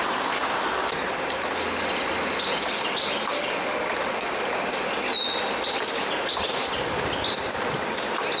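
European goldfinches twittering: many short, high chirps repeated from about two and a half seconds in, over a steady hiss of wet falling snow, with a few soft ticks of dripping water.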